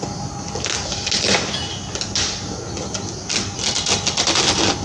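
Knife blade stabbing and slicing through packing tape and cardboard on a parcel: short, sharp clicks and scrapes, a few single ones at first, then a quick run of them about four seconds in.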